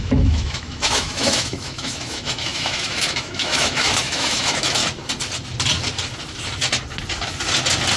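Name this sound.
handling noise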